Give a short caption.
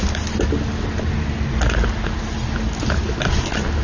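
A few scattered light knocks and clicks from things being handled.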